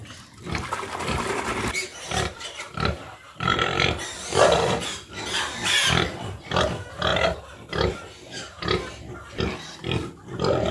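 Pigs in their pens grunting and squealing in irregular calls, with louder squeals about four and a half and five and a half seconds in and again near the end.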